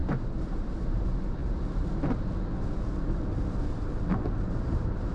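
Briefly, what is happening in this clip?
Car interior noise while driving in rain: steady road and wet-tyre rumble, with the engine rising in pitch as the car accelerates onto the freeway.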